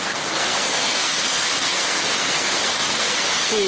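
Waterfall pouring into a rocky pool: a steady, unbroken rush of falling water.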